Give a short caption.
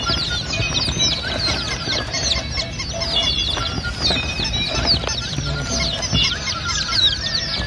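A flock of chickens calling, a dense chatter of many short, high, overlapping calls.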